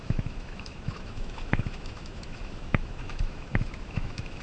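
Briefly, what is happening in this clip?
Creek water running over shallow riffles, with a dozen or so sharp, irregular clicks and taps while a small rainbow trout is played on a spinning rod.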